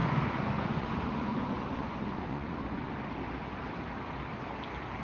Soundscapes > Urban
Distant sounds of cars on a highway and a semi-distant decelerating tram. Recorded with the default device microphone of a Samsung Galaxy S20+